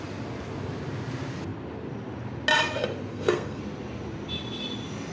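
A metal lid clanks down onto a cooking pot about two and a half seconds in, with a second, lighter clink just after and a brief ring. Under it, a steady low rumble from the pot boiling on the gas burner.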